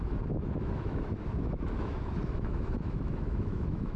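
Wind buffeting the microphone of a moving electric bike, a steady rushing rumble, strongest in the low range.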